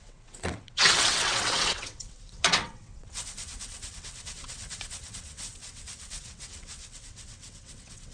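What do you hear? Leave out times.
Water in a wooden bathhouse.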